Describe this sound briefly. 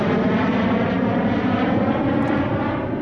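Avro Vulcan jet bomber flying past, the noise of its four Olympus turbojets swelling in, holding steady.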